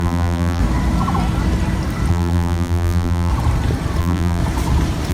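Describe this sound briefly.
Water trickling and pouring, under a steady low rumble.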